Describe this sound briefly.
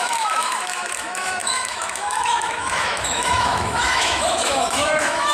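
Basketball bouncing on a hardwood gym floor, with short high squeaks of sneakers and crowd voices echoing in the gym.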